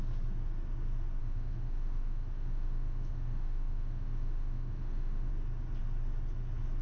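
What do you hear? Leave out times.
Steady low rumble of a city bus's engine and running gear, heard from inside the bus.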